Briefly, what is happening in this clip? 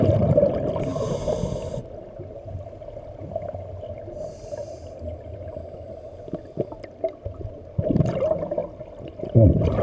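A scuba diver's regulator breathing, heard underwater.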